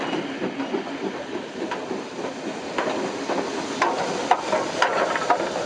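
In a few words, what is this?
steam train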